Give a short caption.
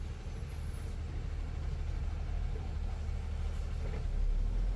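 Heavy truck's diesel engine heard from inside the cab as it pulls away and gains speed.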